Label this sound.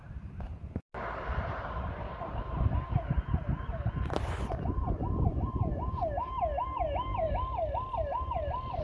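fire truck siren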